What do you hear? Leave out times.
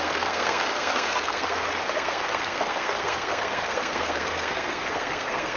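A shallow, rocky river running over stones: a steady rush of flowing water.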